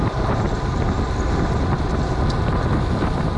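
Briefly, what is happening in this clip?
Wind buffeting the microphone of a camera on a moving bicycle: a steady, loud rumble at riding speed.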